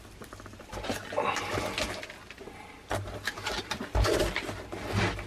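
Handling noise from gloved hands tearing a decomposed rubber boot sole off its bonded steel plate: irregular scraping, rustling and small clicks, with one louder knock about four seconds in.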